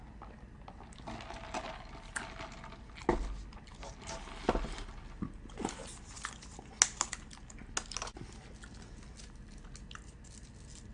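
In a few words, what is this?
chewing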